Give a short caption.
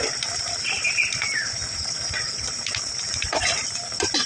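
Metal ladle stirring cooking food in an aluminium pot, knocking and scraping against the pot's sides in irregular clinks, some in quick clusters.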